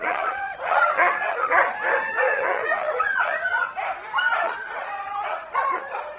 A pack of Alaskan Huskies barking and whimpering.
animal, bark, barking, canine, crying, dog, dogs, howl, pack, puppy, whimpering, whining, woof